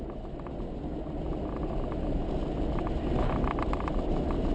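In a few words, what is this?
car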